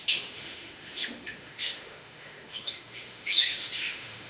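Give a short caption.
A flock of blue masked lovebirds (personata lovebirds) chattering: shrill chirps and squawks in irregular bursts, several birds calling at once.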